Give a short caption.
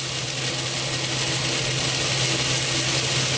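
Rice noodle rolls and bean sprouts sizzling in a carbon-steel wok over a gas flame while a metal wok spatula scrapes and turns them.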